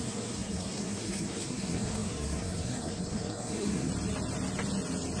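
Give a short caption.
Chicken pieces sizzling on a hot flat griddle, a steady hiss over a steady low hum.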